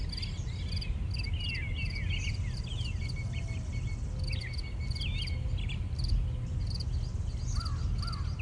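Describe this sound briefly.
Outdoor nature ambience: insects chirping in a rapid, even pulse, with birds chirping over it and a steady low rumble underneath.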